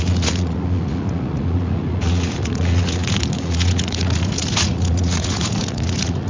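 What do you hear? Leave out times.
Plastic food packaging crinkling and rustling in irregular bursts as bagged noodles are handled and dropped into a plastic shopping basket, over a steady low hum.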